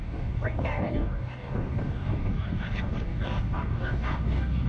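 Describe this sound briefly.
Road traffic passing close by.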